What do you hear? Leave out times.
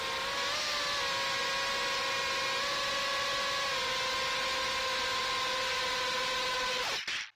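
Brushless motors and 3-inch propellers of a 6S FPV miniquad running: a steady whine over a haze of air noise, rising slightly in pitch a few times.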